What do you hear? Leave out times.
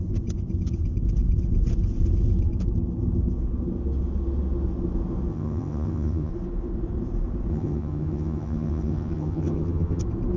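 Car cabin noise while driving at road speed: a steady low rumble of tyres and engine.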